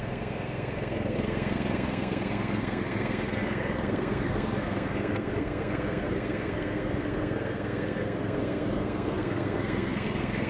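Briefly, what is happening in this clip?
Engine of a 12.5 hp ride-on lawn tractor running steadily under load while it mows short grass in a fast gear.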